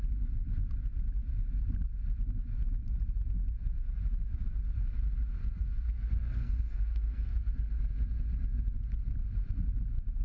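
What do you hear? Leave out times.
Jeep Patriot driving along a dirt and gravel track: a steady, loud low rumble of engine and tyre noise.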